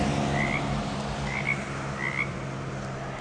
Duncan, B.C. - Frogs/Toads
After dark these frogs (or toads?) come out and call for hours. Hear what they do when a car passes by about halfway through the clip.